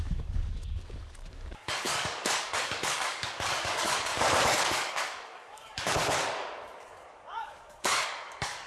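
Rapid bursts of automatic rifle and machine-gun fire, starting about one and a half seconds in and coming in clusters of quick shots with short pauses between. A low rumble comes before the shooting begins.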